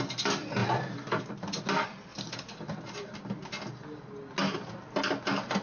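Irregular sharp clicks and knocks of plastic against the metal chassis as hands push in the stiff plastic latches and pry a plastic part out of a Power Mac G3 Blue & White case. The clicks come in a cluster, pause for about two seconds, then come again from about four and a half seconds in.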